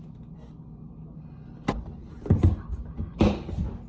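A few sharp knocks and clicks from handling a metal spoon and plastic containers, beginning after a quiet first two seconds, with the loudest knock about three and a half seconds in.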